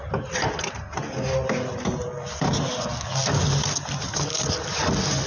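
Irregular metallic clicks and knocks from a running-board mounting bracket being handled and fitted against the vehicle's sill, with one sharp click about two and a half seconds in.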